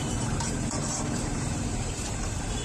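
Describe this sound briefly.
A few light clicks and scrapes of a metal slotted spoon against the kadhai as fried samosas are lifted out of the hot oil, over a steady low hum.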